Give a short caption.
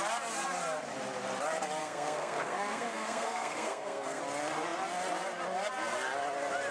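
Several autocross race cars' engines revving hard on a dirt track, overlapping, their pitch rising and falling as they accelerate and lift off through the corners.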